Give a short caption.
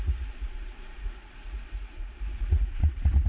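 Mountain bike riding fast down dirt singletrack. Wind buffets the microphone in an uneven low rumble.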